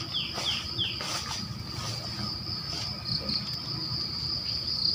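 Steady, high-pitched insect trill, with a few short falling bird notes in the first second or so.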